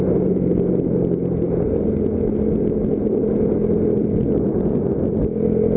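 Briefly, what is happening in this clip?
Yamaha Factor 150 motorcycle's single-cylinder engine running under way at road speed.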